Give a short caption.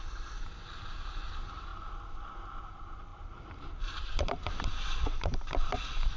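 Skis sliding and turning on snow, a steady hiss.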